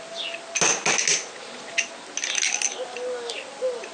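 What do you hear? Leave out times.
Metal parts of a U-650 tractor's hydraulic distributor spool assembly clinking and clicking as they are handled and fitted together by hand.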